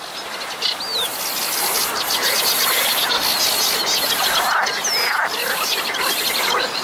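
Birds calling in a reed bed: a fast, high chirring starts about half a second in and carries on, with a couple of short falling whistles and a few harsher, lower calls midway.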